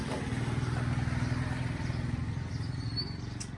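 A motor vehicle's engine running close by. It grows to its loudest about a second in, then slowly fades as it passes.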